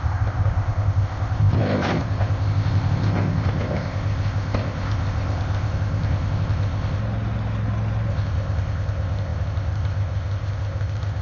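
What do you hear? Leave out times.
A tracked Can-Am ATV's engine runs steadily while it pushes snow with a front plow blade.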